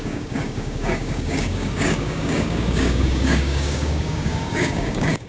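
A heavy vehicle's engine rumbling past on the road, building to its loudest about two and a half to three and a half seconds in. Over it are short, rhythmic strokes about twice a second. The sound cuts off abruptly near the end.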